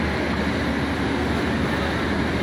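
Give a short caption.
A steady machine drone at a charcoal grill: a constant low hum with an even hiss over it and no separate knocks or breaks.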